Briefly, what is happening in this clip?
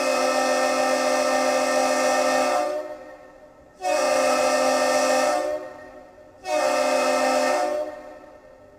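Duluth Aerial Lift Bridge's air horn, sounding a chord of several notes at once, blows three blasts in salute to a passing ship.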